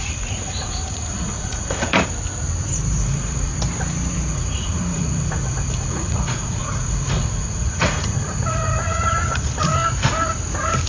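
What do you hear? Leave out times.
Chickens clucking and a rooster crowing several times, over a steady high-pitched insect drone.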